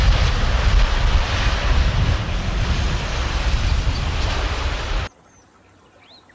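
Boeing 787 Dreamliner airliner landing, a loud steady jet rumble with heavy low end that cuts off suddenly about five and a half seconds in. Faint bird chirps and a single click follow.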